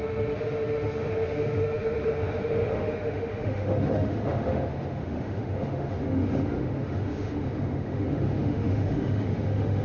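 Kintetsu 3220 series subway train running, heard from inside a motor car: a steady whine over low wheel and track rumble. About three and a half seconds in, the whine drops out with a short surge of noise, leaving the plain running rumble.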